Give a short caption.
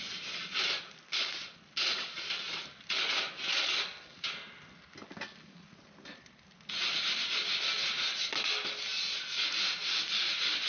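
Metal spatula scraping a wire campfire grill grate, in short irregular strokes.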